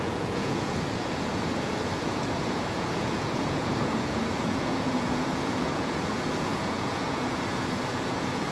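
Steady rushing noise of a heavy rainstorm over the city, mixed with the low hum of road traffic below, without sharp breaks.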